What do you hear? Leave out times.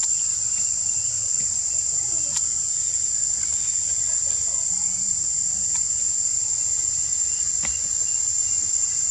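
A steady, high-pitched insect chorus: one unbroken shrill drone, with a faint low rumble underneath.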